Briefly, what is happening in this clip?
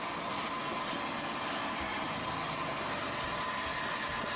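Ford Bronco engine running on an off-road trail, its revs rising and falling.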